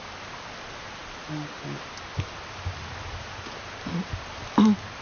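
Steady outdoor hiss with a few short sharp knocks and brief low vocal sounds from a person; the loudest vocal sound comes about four and a half seconds in.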